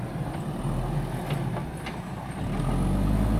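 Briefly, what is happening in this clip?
JCB backhoe loader's diesel engine running under load as the front bucket pushes and lifts soil, its revs rising and falling with the work.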